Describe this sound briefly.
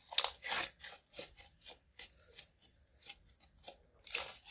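Clear slime mixed with crushed bronze eyeshadow being kneaded, folded and stretched by hand, giving dense, irregular sticky crackles and pops.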